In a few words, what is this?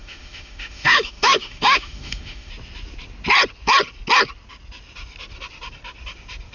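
dog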